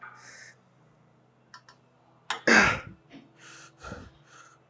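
A weightlifter's breathing while straining through a heavy set. One loud, forced exhale comes about two and a half seconds in, followed by a few quicker hissing breaths.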